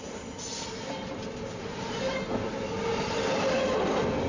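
Double-stack container well cars of a Union Pacific intermodal freight train rolling past, a steady rush of steel wheels on the rails with clacking over the joints and a thin high wheel squeal.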